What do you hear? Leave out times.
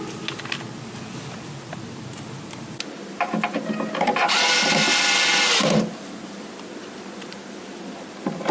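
Bosch cordless screwdriver driving screws into the LED display module's frame in short runs.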